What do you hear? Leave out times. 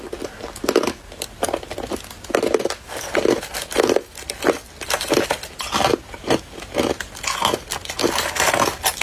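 Hard clear ice being bitten and chewed in the mouth.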